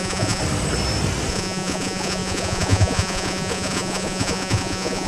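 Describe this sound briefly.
Steady whirring hum of several large multirotor drones (hexacopters and octocopters) flying overhead, their propellers and motors blending into one continuous noise.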